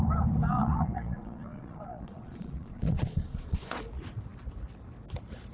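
Police body-camera audio outdoors: a man shouts "move!", then faint voices and a few short rustles and knocks from the camera's microphone.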